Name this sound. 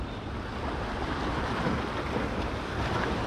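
ocean waves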